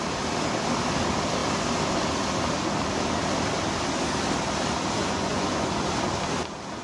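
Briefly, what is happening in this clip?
Churning propeller wash in a ferry's wake: a steady rushing of broken water.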